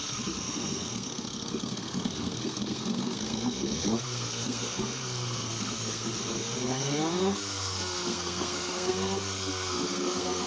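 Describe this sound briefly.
1977 Suzuki DT9.9 two-stroke outboard pull-started with its cylinder full of carb cleaner.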